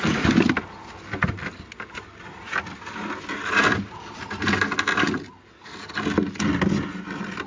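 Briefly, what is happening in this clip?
A cheetah rummaging through a wooden toy box and handling its toys, with irregular knocks, scrapes and rustling as toys bump against the wood.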